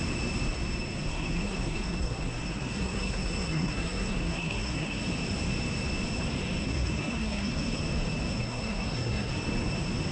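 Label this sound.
airliner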